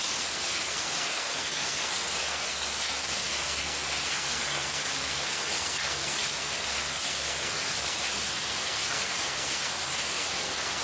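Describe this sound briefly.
Heavy rain falling steadily, with runoff pouring off a roof edge and splashing onto a wet courtyard floor.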